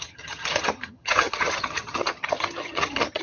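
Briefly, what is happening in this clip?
Gift-wrapping paper being torn and crinkled by hand as a present is unwrapped: a dense run of quick rustles and crackles, with a few short pauses.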